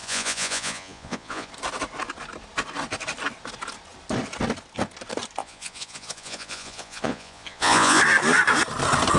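Hand scraper and brush working flaky coating and debris off a car's floor pan: scattered light scrapes and taps. About eight seconds in, a loud, steady mechanical noise starts and takes over.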